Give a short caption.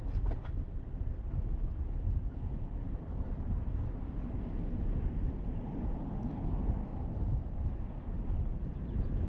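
Steady highway traffic noise with a low rumble.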